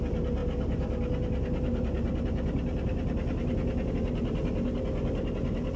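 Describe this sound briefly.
Engine of a small wooden boat running steadily under way, heard from on board: an even drone with a constant hum and a low rumble beneath.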